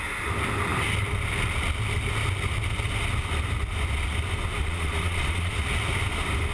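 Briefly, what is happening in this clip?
Motorcycle running at steady highway speed, with wind rushing over the camera microphone and a steady low engine and road rumble underneath.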